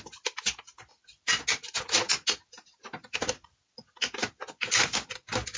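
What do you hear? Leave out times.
Irregular clicks, taps and rattles of plastic parts being handled and worked loose inside the opened mechanism of a Samsung 3-disc changer, with a few sharper clacks.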